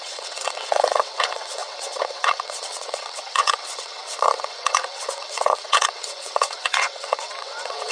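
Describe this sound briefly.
A brush applying shellac to quilted cedar panels: soft strokes on the wood with many scattered light taps and clicks.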